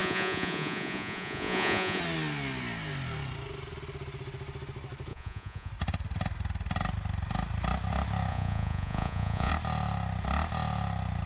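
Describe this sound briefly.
KTM RC 200's single-cylinder engine revved several times, the pitch rising and falling with each blip before holding briefly.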